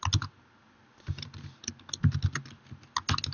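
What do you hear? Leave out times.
Computer keyboard being typed on.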